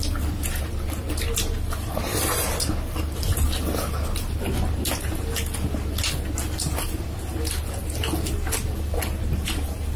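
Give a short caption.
Close, faint mouth sounds of people eating by hand: chewing, lip smacks and scattered crunchy bites.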